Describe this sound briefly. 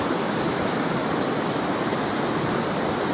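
Rushing water of a fell stream and its small waterfalls, a steady rush.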